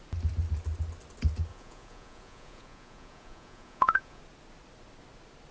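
Typing on a laptop keyboard: a quick run of key clicks and thumps lasting about a second and a half. About three and a half seconds in comes a phone notification of three short beeps rising in pitch.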